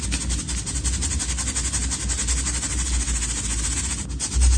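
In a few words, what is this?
baking soda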